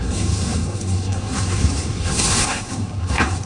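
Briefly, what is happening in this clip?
Small kitchen knife slicing a red onion on a bamboo cutting board: irregular sharp taps of the blade on the board, a dozen or so spread out, over a low steady hum.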